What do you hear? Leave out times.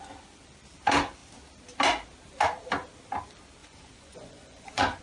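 A wooden spatula knocking against a nonstick pan while stirring puffed rice: a handful of short, sharp knocks.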